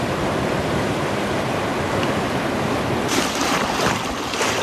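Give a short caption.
Rushing whitewater of a river rapid, a steady churning hiss.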